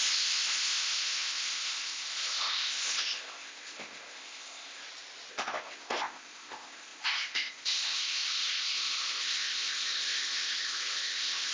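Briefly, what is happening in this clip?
Stir-frying in a wok: food sizzling loudly in hot oil, with scattered clanks of a metal ladle against the wok.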